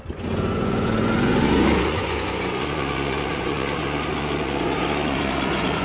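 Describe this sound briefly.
Lucas swing-blade portable sawmill driven by a Kohler Command PRO V-twin engine: idling.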